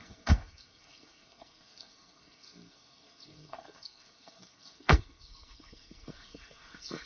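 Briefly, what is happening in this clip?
Chickens clucking and small birds chirping in quick high falling notes, with five sharp knocks spread through.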